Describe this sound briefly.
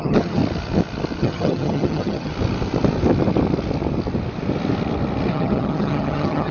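Rába 245 articulated tractor's six-cylinder diesel engine running hard under load while pulling a cultivator.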